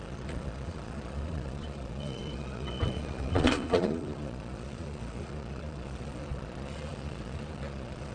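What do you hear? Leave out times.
Hooklift truck's diesel engine running steadily.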